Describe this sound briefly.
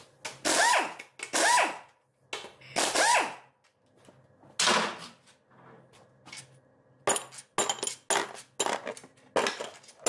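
Metal knocks and clanks of tools and parts during gearbox disassembly: a long run of sharp knocks and clatters.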